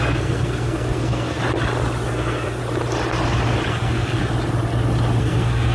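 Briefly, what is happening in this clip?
Steady low hum of ship engines as a tugboat manoeuvres a tanker toward a jetty.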